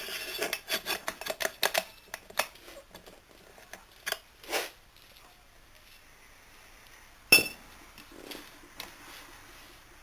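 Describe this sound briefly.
An electric wheelchair motor-gearbox and its steel wheel flange being handled: irregular metallic clinks and knocks.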